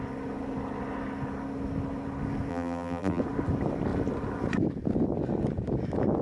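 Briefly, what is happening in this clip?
A steady engine-like hum, holding one pitch, over wind noise on the microphone.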